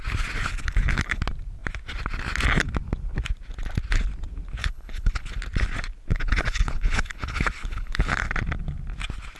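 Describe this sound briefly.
Irregular scraping, rubbing and clicking against a body-worn action camera's housing, with low rumbling, as the wading angler moves and handles his fly line.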